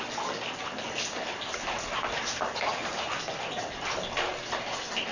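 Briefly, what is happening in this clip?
Footsteps crunching and scuffing over a debris-strewn floor: irregular crackles and clicks.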